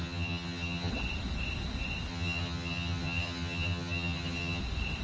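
Cricket chirping in an even rhythm, about two and a half short chirps a second, over a steady high insect drone and a low background hum.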